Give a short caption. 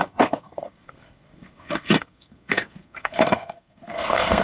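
Camping gear being set down and arranged on a tent floor: irregular knocks, scrapes and clinks of metal and plastic.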